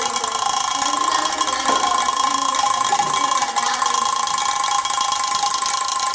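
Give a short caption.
Small battery-powered electric motor running steadily inside a toy built from two tin cans, a constant whir with a fast metallic rattle from the cans.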